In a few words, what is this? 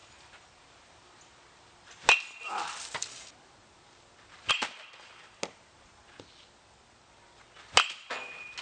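baseball bat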